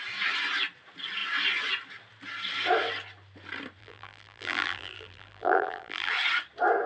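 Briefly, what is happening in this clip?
Milk squirting from a cow's teats into a plastic bucket as she is milked by hand, with repeated loud animal calls over it. A low steady hum sits underneath.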